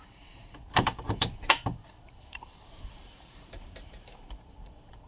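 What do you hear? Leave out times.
Metal clicks and knocks of a solar panel's mounting hinge being worked loose by hand with a small screwdriver.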